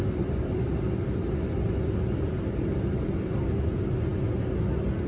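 Steady jet-engine and airflow rumble heard inside the cabin of a Boeing 787-8 climbing out after takeoff, with a brief click near the end.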